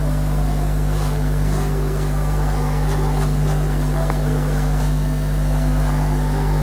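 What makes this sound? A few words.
background hum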